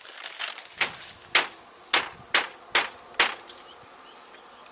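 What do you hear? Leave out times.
Scuffing and handling noises as a small petrol engine is set onto a bamboo train's wooden deck.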